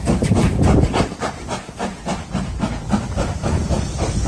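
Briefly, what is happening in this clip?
Two steam locomotives, an LMS Black Five and a rebuilt Southern West Country Pacific, double-heading a train away from a station.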